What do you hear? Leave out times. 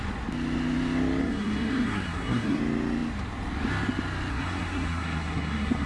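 Triumph Tiger 900's three-cylinder engine breathing through a Scorpion aftermarket exhaust, heard from the rider's seat while riding. The engine note rises and falls again and again as the throttle is opened and rolled off.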